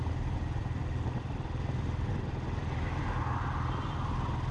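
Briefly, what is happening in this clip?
Royal Enfield Classic's single-cylinder engine and exhaust running steadily at cruising speed, heard from the handlebars along with road and wind noise.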